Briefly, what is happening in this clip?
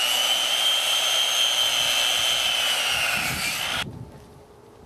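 Handheld power saw cutting across a thick milled timber beam in three runs, its motor whine sagging a little as the blade loads in the wood, with pauses between runs.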